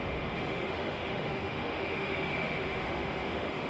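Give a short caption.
Jet airliners taxiing.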